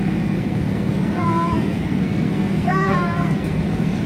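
Two short, high-pitched, wavering vocal calls, about a second and a half apart, over a steady low hum.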